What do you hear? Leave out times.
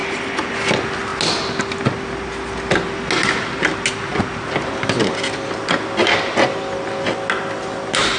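Plastic dashboard end trim panel of an Audi A4 B7 being pried off by hand.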